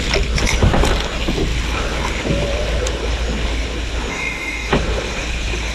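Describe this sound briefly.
A spinning rod being cast and its reel handled.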